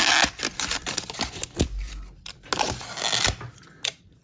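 A blind-box toy package, a paper-wrapped cardboard box holding a plastic capsule, being torn open and handled: a burst of tearing and rustling at the start, more scattered rustling, and two sharp clicks, a little under two seconds in and again near the end.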